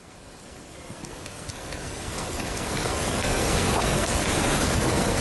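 A crackling hiss with scattered clicks that grows steadily louder over several seconds, then cuts off suddenly.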